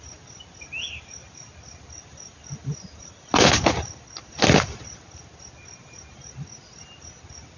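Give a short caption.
Short bursts of wing-flapping from junglefowl roosters.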